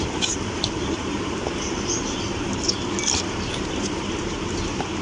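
A spoon stirring gram flour (besan) and water into batter in a bowl: soft, irregular scraping with small scattered clicks.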